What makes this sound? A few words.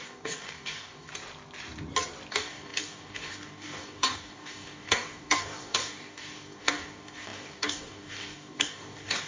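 stir-frying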